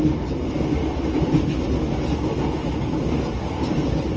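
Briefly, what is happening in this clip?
Tobu 70000 series electric train running, heard from inside the car: a steady low rumble of wheels on rail.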